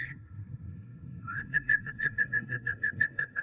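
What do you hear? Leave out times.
A person whistling to call birds.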